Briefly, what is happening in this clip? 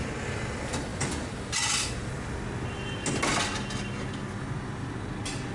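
Hydraulic compressed-earth block press at work: a low steady hum under scattered light metallic clicks and clanks.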